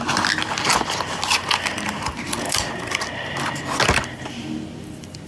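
Fingernails prying engraved rune stones out of a fitted wooden tray, where glue dots hold them down: a string of small clicks and taps of stone on wood and nails on stone, with two sharper knocks about two and a half and three and a half seconds in, then it goes quiet.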